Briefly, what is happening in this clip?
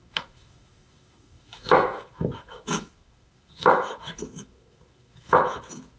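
Kitchen knife cutting bamboo shoots on a wooden cutting board. A few faint taps come first.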